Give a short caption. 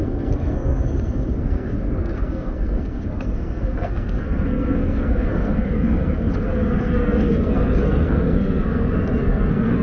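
Jet airliner passing low overhead.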